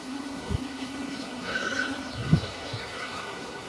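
A drawn-out animal call, held for about a second and a half and sliding slowly down in pitch, over a low steady hum; two soft thumps fall before and during it.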